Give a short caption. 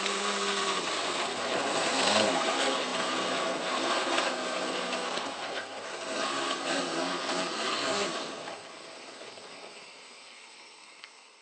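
Small model-aircraft engine (an OS of about 15 cc) on a 2 m biplane, running at low throttle as the plane rolls across grass.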